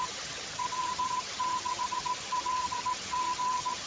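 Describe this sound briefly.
Morse code: a steady tone of about 1 kHz keyed in dots and dashes over a constant hiss, spelling the station identification "DE W6LG K" (this is W6LG, over).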